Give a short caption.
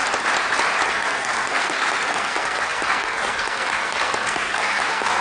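Audience applauding.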